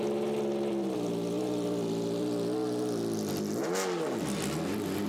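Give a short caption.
Ferrari F430 GT2 racing car's 4-litre V8 sweeping in pitch as it passes on track. After a cut, the engine starts up and runs at a steady high idle.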